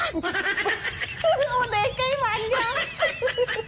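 A woman laughing: high-pitched giggling that breaks into a quick string of short laughs in the second half.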